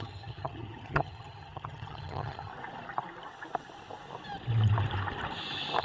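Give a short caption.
Underwater sound of a scuba dive.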